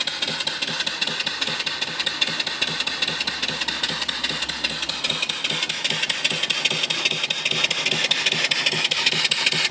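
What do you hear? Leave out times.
Home-built single-cylinder vertical steam engine (3-inch bore, 3-inch stroke) running steadily at speed: a rapid, even beat of strokes with a steady hiss above it.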